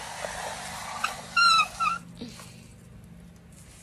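Pet prairie dog giving two short high-pitched squeaks, a slightly falling one about one and a half seconds in and a briefer one just after, over rustling in the hay.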